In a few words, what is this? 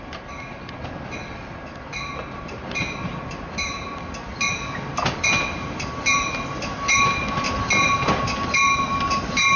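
train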